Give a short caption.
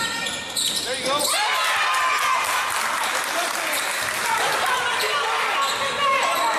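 A basketball bouncing on a hardwood gym floor during play, repeated dribbles and impacts among people's voices in a large echoing hall.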